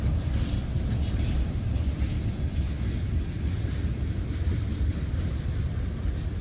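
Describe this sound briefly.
Freight cars (covered hoppers and boxcars) rolling past on steel wheels: a steady low rumble on the rails, broken by scattered clicks and clanks as the wheels cross rail joints.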